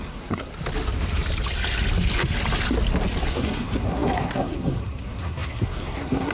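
Water being poured from plastic buckets into the tank of a portable membrane water filter, splashing and trickling in, with a few knocks of the plastic containers.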